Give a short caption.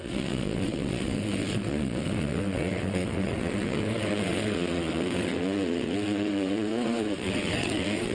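Motocross bike engine racing hard on a dirt track, heard close from on the bike. Its revs climb and drop again and again with throttle and gear changes.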